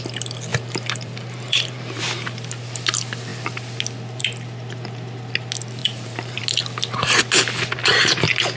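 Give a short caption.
Close-miked wet chewing of a mouthful of soft food, mushrooms and onions in sauce, with smacking mouth clicks.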